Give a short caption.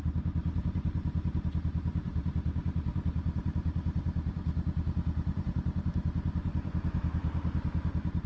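Honda Rebel 500 parallel-twin engine running steadily through a TBR Comp-S aftermarket exhaust, holding one unchanging low idle-like engine speed throughout, with an even, pulsing exhaust note.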